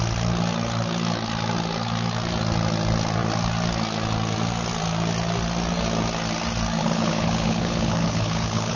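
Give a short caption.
John Deere 5210 tractor's three-cylinder diesel engine running steadily at high revs under heavy load while pulling two harrows through the soil.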